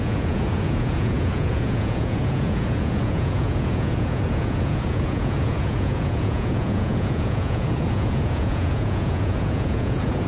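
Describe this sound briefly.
Tu-160 bomber in cruising flight: its four NK-32 turbofan engines and the airstream over a camera mounted on the airframe, heard as a steady, deep rushing noise that does not change.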